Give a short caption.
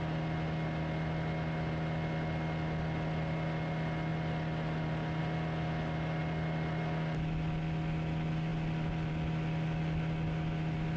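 Suzuki 9.9 outboard motor running at a steady cruising speed, driving a Kazanka-1 aluminium boat along; a steady engine drone with a strong low hum.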